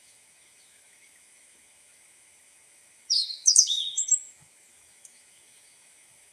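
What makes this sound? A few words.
bird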